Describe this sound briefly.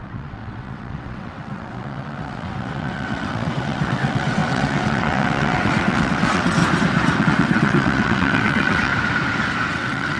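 A freight train passing: a BR 185 Bombardier Traxx electric locomotive hauling container wagons.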